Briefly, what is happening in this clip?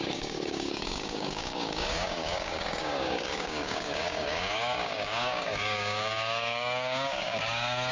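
Stihl 070 two-stroke chainsaw at full throttle, cutting through a thick mahogany trunk; its engine note wavers up and down as the chain loads in the wood.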